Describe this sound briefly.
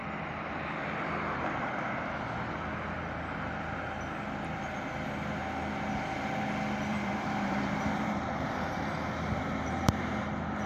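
Heavily loaded diesel trucks driving past on a road, their engines running steadily and the sound swelling as each one goes by.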